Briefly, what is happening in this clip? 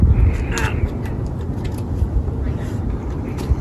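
A climber breathing hard.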